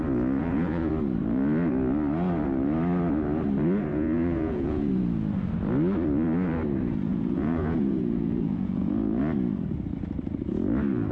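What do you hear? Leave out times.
Motocross dirt bike engine heard from on board, revving up and falling off again and again as the rider works the throttle through corners and jumps.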